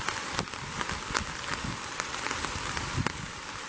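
Rain falling steadily, with scattered sharp taps of single raindrops striking close to the microphone.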